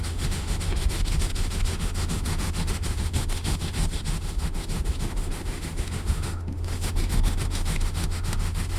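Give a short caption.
Arrowroot tubers being grated by hand on a grater: fast, continuous rasping strokes.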